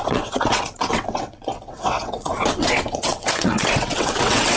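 A cardboard cereal box being opened by hand: an irregular run of crackles and clicks from the flap and plastic liner bag, with a longer, denser rustle near the end.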